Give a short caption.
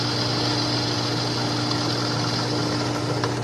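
Drill press running, its twist bit cutting through 1/8-inch steel plate.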